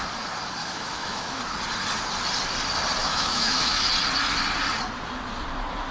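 Steam-hauled passenger train running away along the line: a steady rumble of the coaches on the track, under a rushing hiss that drops away suddenly about five seconds in.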